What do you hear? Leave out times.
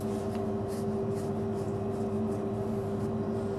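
A steady machine hum with several tones runs throughout.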